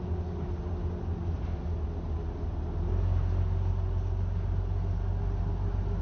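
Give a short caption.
Daimler Fleetline double-decker bus's engine running as the bus drives along, heard inside the lower saloon.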